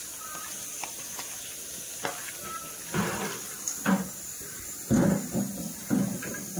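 Hands mashing and mixing moist gundruk (fermented leafy greens) with chopped mango, chillies, tomato and onion for a pickle, heard as irregular wet bursts about once a second from about two and a half seconds in.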